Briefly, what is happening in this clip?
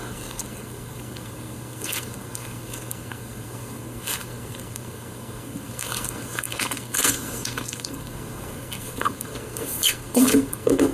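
Thick pink slime being squeezed and stretched by hand, making wet clicks and small crackling squelches.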